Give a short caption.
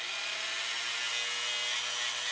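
Makita GD0800C electric die grinder with a carbide burr fitted, run free with no load on speed setting 3.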